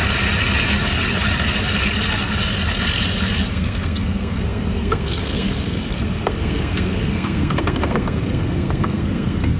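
Electric burr coffee grinder running and grinding beans. The grinding noise falls away about three seconds in, leaving a low hum and a few light clicks and taps.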